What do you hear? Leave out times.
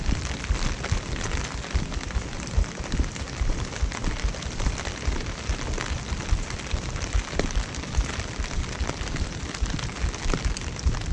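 Wind buffeting a GoPro's microphone in steady rain: a deep, uneven rumble that rises and falls constantly under the continuous hiss of rain on wet pavement.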